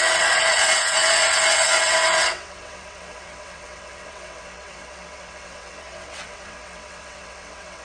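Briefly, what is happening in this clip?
Bench grinder wheel grinding excess weld bead off a welded shift lever, dressing the weld down: several long spells of hard grinding.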